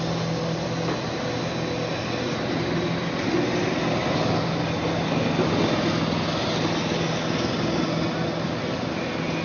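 SANY mobile crane's diesel engine running steadily with a low hum while its telescopic boom is lowered hydraulically.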